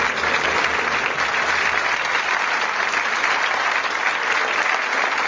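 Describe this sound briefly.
A large concert audience applauding steadily, a dense continuous clapping.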